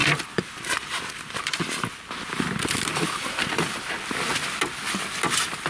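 Gear being handled: irregular sharp clicks and knocks with rustling between them, the loudest a little under one and a half seconds in.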